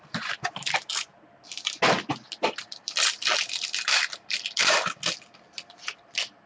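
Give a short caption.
Plastic wrapper of a baseball card pack being torn open and crinkled by hand: irregular bursts of crackling and tearing.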